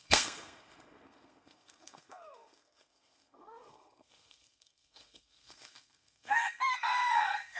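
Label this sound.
rooster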